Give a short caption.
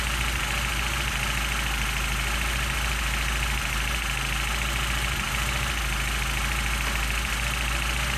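Mercedes-Benz 190SL four-cylinder engine idling steadily at about 700 rpm on its twin Solex carburetors, with the idle just set.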